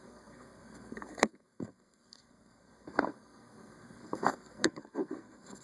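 Handling noises from clipping alligator-clip test leads onto a fan control's wires: scattered sharp clicks and short rustles, the sharpest click about one and a half seconds in and a cluster of them in the second half.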